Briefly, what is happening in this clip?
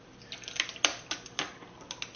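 Tea poured over ice cubes in a glass measuring mug: a quick run of sharp clicks and cracks from the ice.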